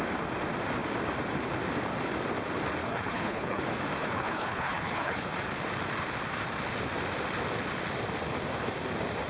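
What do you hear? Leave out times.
Steady rushing noise of a vehicle driving at speed: wind and road noise on the microphone, with a faint steady high whine.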